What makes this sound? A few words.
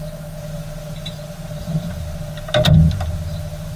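hatch lid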